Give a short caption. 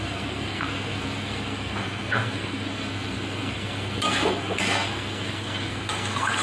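Drumstick (moringa) and potato masala sizzling in a metal kadai while the ground spices are fried down.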